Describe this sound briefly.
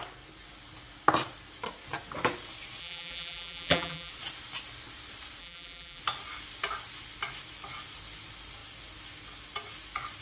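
Meat sizzling in a frying pan while a metal spoon stirs it, clicking and scraping against the pan.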